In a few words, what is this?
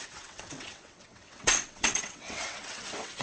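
clink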